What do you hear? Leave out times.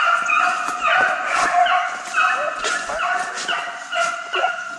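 A pack of deer hounds baying and yelping, many voices overlapping as they run a deer.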